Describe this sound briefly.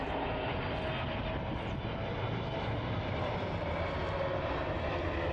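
Boeing 777-300ER's GE90 turbofans on final approach: a steady jet rumble with a whine that slowly falls in pitch as the airliner passes close by, just before touchdown.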